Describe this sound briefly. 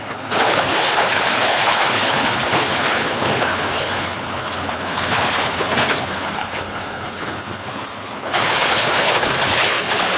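Tracked hydraulic excavator demolishing a wood-framed building: its diesel engine runs steadily underneath while timber roof and wall framing crunches, splinters and crashes down in repeated loud bursts.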